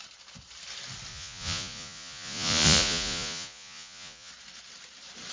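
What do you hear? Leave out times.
Thin plastic bags crinkling and rustling in irregular bursts as they are handled in a stainless steel sink.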